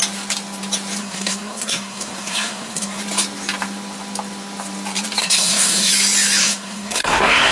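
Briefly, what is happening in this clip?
Sail fabric being handled and rolled up on a floor: soft rubbing and rustling of the cloth with scattered light taps.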